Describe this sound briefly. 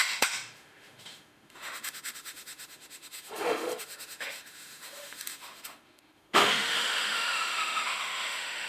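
A brush scrubbing over the Roland SPD-20's circuit board in quick scratchy strokes, broken by a few short knocks.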